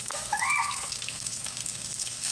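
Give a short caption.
Battered chicken pieces frying in a pan of shallow oil: a dense, steady sizzle that rises and falls in level several times as pieces are added and turned.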